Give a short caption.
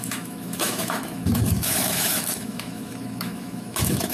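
Thin plastic bag crinkling in repeated bursts as small citrus fruits are handled out of it, with a few dull knocks as fruit is set down in a plastic basket.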